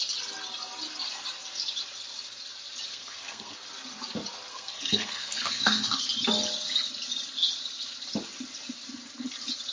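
Kitchen tap running into the sink as a large pan is rinsed out, with a few sharp knocks of the pan being handled in the sink partway through.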